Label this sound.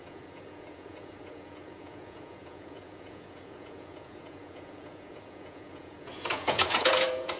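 disk duplicator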